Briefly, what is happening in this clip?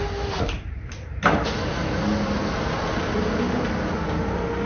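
Universal aftermarket electric window regulator motor driving the glass in a Jeep Wrangler TJ door.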